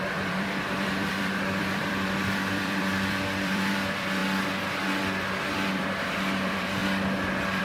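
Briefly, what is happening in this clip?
Outboard motor pushing a small aluminium boat, running steadily.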